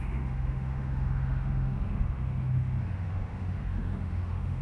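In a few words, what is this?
vehicle engine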